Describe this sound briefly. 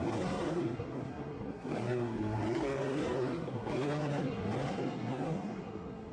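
Monster truck's supercharged V8 revving hard again and again.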